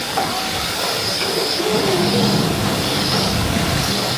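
Steam locomotive giving off a steady, continuous hiss of steam.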